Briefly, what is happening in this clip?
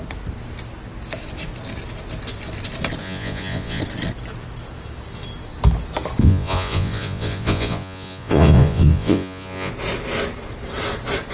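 Cardboard being cut and scraped with a small utility knife on a wooden workbench to cut out a template, with handling rustles and a few sharp knocks as parts are moved on the bench.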